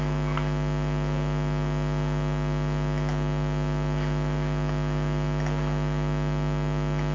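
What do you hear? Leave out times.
Steady electrical mains hum, a constant drone made of many evenly spaced tones, running unchanged with nothing else over it.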